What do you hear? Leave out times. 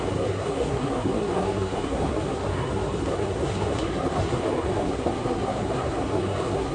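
Steady running of an aquarium air system: the drone of an air pump mixed with water bubbling from air-driven sponge filters, unchanging throughout.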